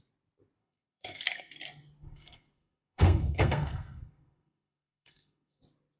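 Objects being handled and set down on a bench and a steel booth shelf: a short clatter about a second in, a loud thunk a little after three seconds with a rustle trailing after it, then two faint clicks.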